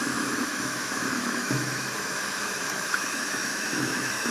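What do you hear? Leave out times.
Philco electric hand mixer running steadily at speed, its beaters churning through vanilla cake batter.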